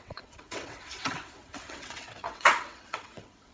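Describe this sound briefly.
Scattered handling sounds: a few short knocks and clicks and brief rustling bursts.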